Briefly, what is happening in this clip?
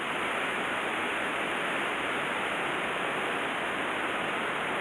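Stream water running, a steady even rushing hiss with no breaks.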